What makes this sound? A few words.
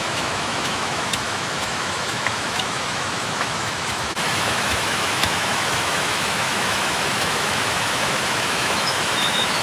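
ambient noise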